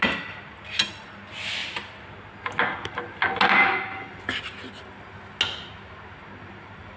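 Kitchen utensils knocking and clicking against cookware, several sharp knocks close together at first, with two short scraping rustles about one and a half and three and a half seconds in. The knocking stops about five and a half seconds in.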